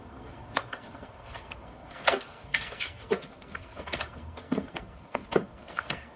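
Hard plastic knocks and clicks, irregular, as the engine air box housing and intake ducting are handled and pressed back into place.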